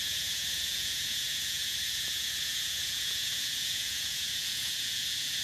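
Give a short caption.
Steady, unbroken chorus of insects buzzing at a high pitch.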